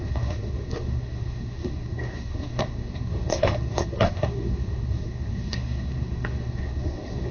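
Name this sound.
plastic container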